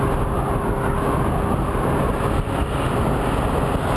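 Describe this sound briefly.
Rushing wind on the camera of a Multiplex EasyStar RC foam plane in flight, with the hum of its electric pusher motor and propeller underneath, fading in and out with the throttle.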